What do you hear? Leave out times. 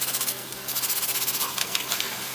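Stiff plastic-bristled scrub brush scrubbing a metal breast drill part in a basin of soapy water, in spells of quick rubbing strokes with short pauses.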